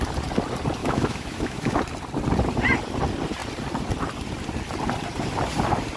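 Wind buffeting the microphone over the wash of sea surf, with a brief high chirp about halfway through.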